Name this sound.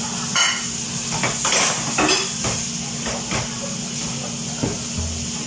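pots and pans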